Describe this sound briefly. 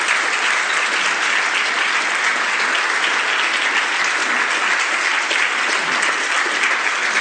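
A large audience applauding steadily.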